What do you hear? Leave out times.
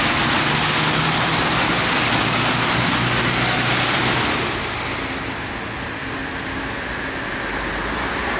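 Road vehicles driving past, engine and tyre noise.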